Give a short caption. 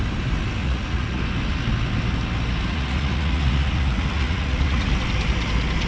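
Heavy ocean surf breaking.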